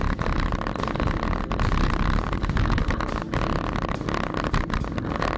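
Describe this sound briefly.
Riding noise from a moving bicycle: steady wind buffeting and the rumble of tyres on a paved path, with a steady hum and frequent small knocks and rattles from the bumps.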